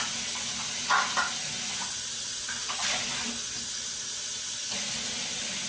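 Water running from a kitchen tap, with two sharp knocks a little over a second in.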